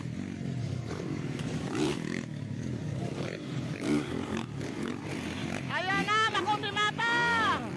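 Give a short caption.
Motocross dirt bike engines racing, revving up and down.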